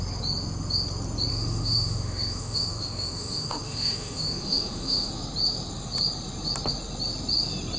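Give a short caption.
Rainforest insects.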